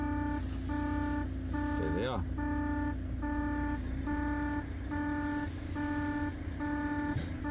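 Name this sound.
warning chime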